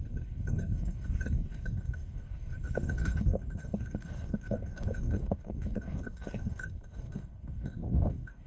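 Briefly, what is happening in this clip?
Mountain bike descending a rocky dirt singletrack: wind rumble on the helmet camera and the rattle of tyres and bike over rocks and ruts, with a high, rapidly pulsing ring running through it.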